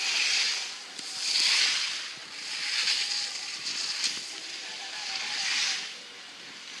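Skis scraping and hissing over snow through a run of mogul turns, the hiss swelling and fading with each turn about every second and a half.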